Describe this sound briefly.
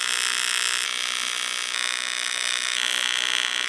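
TIG welding arc on aluminium sheet: a steady, high electric buzz.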